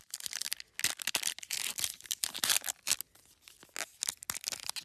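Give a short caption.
A basketball trading-card pack wrapper being torn open and handled.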